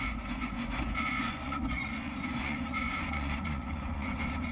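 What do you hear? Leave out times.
Off-road vehicle engine running steadily as it drives along a dirt trail.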